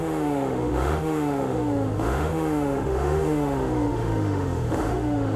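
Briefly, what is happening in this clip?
Yamaha R15 V3's 155 cc single-cylinder engine breathing through an aftermarket SC Project exhaust, revved repeatedly at a standstill.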